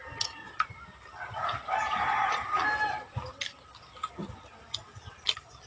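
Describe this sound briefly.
A rooster crowing at a distance.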